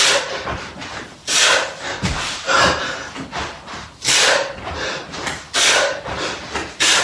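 A man breathing out hard in rhythm with bicycle crunches, one sharp breathy exhalation about every second and a half.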